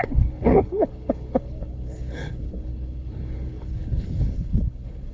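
A person laughing in short bursts, over a low steady hum.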